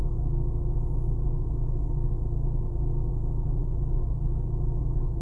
Sound effects > Vehicles
Engine Idle
Car engine idling from inside; Low, steady, somewhat muffled hum. Recorded on the Samsung Galaxy Z Flip 3. Minor noise reduction has been applied in Audacity. The car used is a 2006 Mazda 6A.
automobile, engine, car-interior, car, idle